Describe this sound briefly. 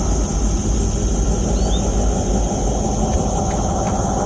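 Steady loud rumbling noise with a high hiss running throughout.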